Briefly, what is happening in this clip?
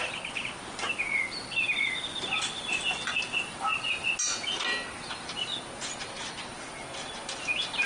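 Birds chirping and trilling steadily in the background, with scattered sharp metallic clinks of a wrench working on the side-step bolts under the truck.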